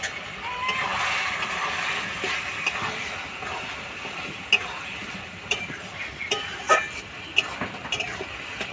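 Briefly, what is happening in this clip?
Flat metal spatula stirring and scraping a thick curry around a metal kadai, with many sharp clicks and scrapes of metal on metal.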